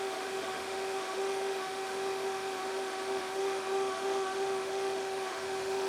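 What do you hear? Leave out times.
Vitamix blender running loud with a steady high motor whine.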